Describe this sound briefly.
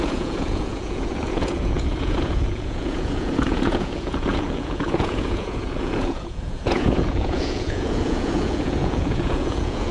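Evil Wreckoning mountain bike riding fast down a dry dirt trail: steady tyre roar on the hardpack with wind buffeting the microphone, and frequent clicks and rattles from the bike over bumps.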